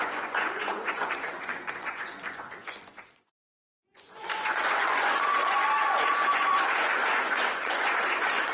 Various Theatre Applause
Various medium sized audience applauses.
applause, clapping